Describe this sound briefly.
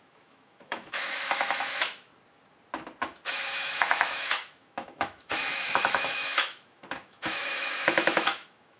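Cordless drill-driver spinning screws out of a laptop's plastic bottom case.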